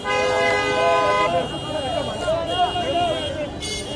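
A car horn sounds once for about a second, beginning just after the start, over a crowd of voices shouting and calling.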